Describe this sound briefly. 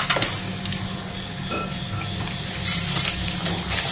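Three-day-old ducklings peeping softly now and then while they feed, with a few sharp clicks as they peck at the feed and the water bowl.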